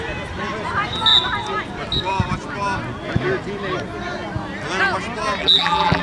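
Children and adults calling out and talking across an open field during a youth soccer game, with brief high-pitched sounds about half a second in and again near the end.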